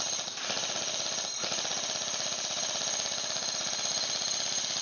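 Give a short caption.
Socom Gear-built Robinson Armament XCR-RDC airsoft electric gun firing full auto on a 9.6 volt battery.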